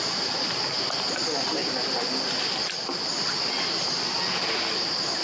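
Steady high-pitched drone of insects, with a few light clicks and one sharp, loud click about three seconds in.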